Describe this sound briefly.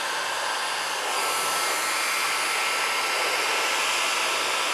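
Electric hot-air blower running continuously: a steady rush of air with a faint motor whine.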